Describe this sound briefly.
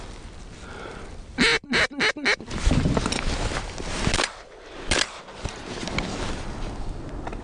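A quick run of five duck quacks.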